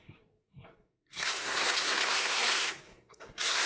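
Terracotta pots in a plastic tray dragged across a tiled floor: a scraping rattle lasting about a second and a half, then a second short scrape near the end.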